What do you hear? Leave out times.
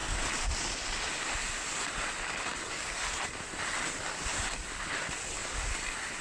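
Steady hiss of skis sliding over packed snow, mixed with wind rushing on the microphone.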